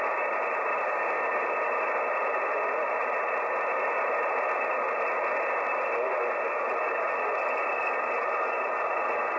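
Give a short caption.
Shortwave band noise from a Soft66RTL2 software-defined radio receiving the 20-metre amateur band in upper sideband with no voice on frequency: a steady hiss, cut off sharply above about 2.7 kHz by the sideband filter.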